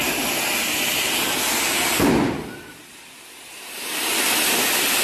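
A row of ground fountain fireworks spraying sparks with a steady rushing hiss. About one and a half seconds in there is a sharp loud thump. The hiss then falls away to a low level for about a second before swelling back, and a second thump comes at the very end.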